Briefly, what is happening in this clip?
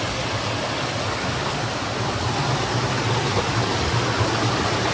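Steady rush of falling water from a waterfall, growing slightly louder.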